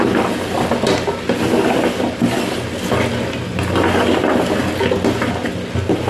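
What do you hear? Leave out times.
Chopped vegetables tipped from a metal plate into a pot of hot oil: irregular knocks and clatters as pieces land and the plate and wooden spatula strike the pot, over a light sizzle.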